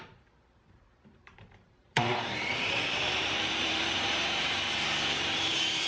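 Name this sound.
miter saw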